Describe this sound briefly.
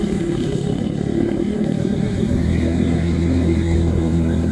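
Single-cylinder four-stroke Honda CRF dirt bike engine running under throttle on a trail climb.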